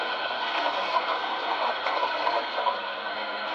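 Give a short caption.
Radio receiver static and hiss over a broadcast, with a thin steady whistle and a faint voice under the noise.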